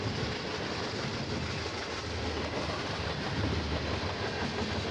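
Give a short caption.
Freight train of tank cars rolling past, a loud steady rumble and clickety-clack of wheels on rail joints.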